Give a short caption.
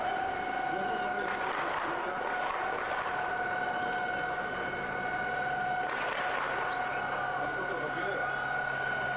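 A steady, unchanging high-pitched tone sounds throughout.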